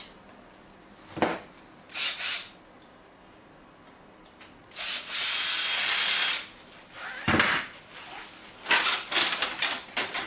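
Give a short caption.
Plastic and metal parts of an HP LaserJet P3005 laser printer clicking, knocking and rattling as they are handled and fitted into the opened chassis.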